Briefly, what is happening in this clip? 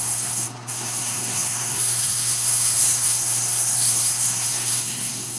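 Aerosol can of truck bed liner spraying.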